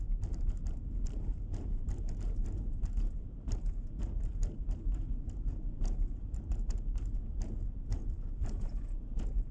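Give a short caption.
Road noise heard inside a moving car's cabin: a steady low rumble of tyres and engine at cruising speed, with frequent small rattles and clicks from inside the car.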